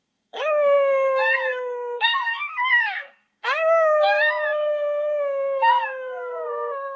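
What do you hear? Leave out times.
Black-and-tan dachshund puppy howling: two long howls.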